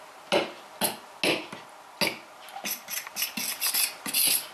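Fork clinking and scraping against a stainless steel bowl while beating eggs into flour: a few sharp separate clicks, then a quicker run of clicks and scrapes over the last couple of seconds.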